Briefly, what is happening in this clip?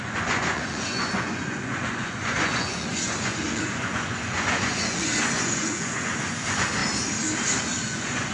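Loaded container flat wagons of a long freight train rolling past close by: a steady, loud rolling noise of steel wheels on rails, broken by repeated clacks from the passing wheelsets.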